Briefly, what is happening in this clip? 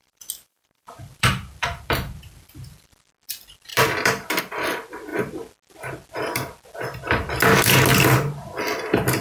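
Plastic K'nex rods and connectors clicking and snapping together as they are handled and fitted, with light rattling of loose pieces.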